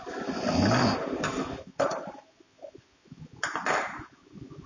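Work at a Juki industrial sewing machine: a rough, rumbling swell about a second in, then sharp clicks about two seconds in and twice in quick succession near four seconds.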